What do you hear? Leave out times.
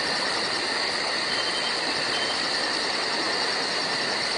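Steady hiss with faint, steady high-pitched tones and no distinct events.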